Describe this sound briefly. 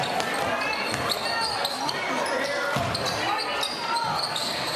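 Spectators in a large school gymnasium talking over one another during a basketball game, with the ball bouncing on the hardwood court now and then.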